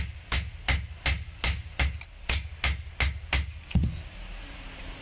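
Blacksmith's hand hammer striking metal on an anvil while forging a betel nut cutter blade: about a dozen sharp, ringing blows in a steady rhythm of roughly three a second, stopping about four seconds in.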